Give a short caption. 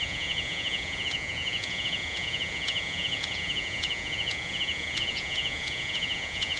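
Night insect chorus of crickets.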